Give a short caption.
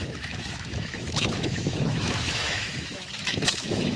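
Wind buffeting the microphone over water washing against a small outrigger boat's hull, with a few scattered knocks and rustles as a monofilament longline is hauled in by hand.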